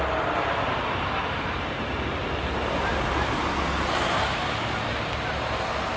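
Steady roar of city road traffic, an even noise with no distinct events.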